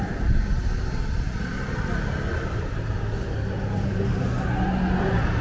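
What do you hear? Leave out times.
Street ambience with car traffic passing: a steady low rumble of engines and tyres.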